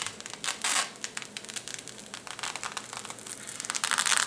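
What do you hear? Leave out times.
Protective plastic film being peeled off a glass PC case side panel, crackling as it comes unstuck.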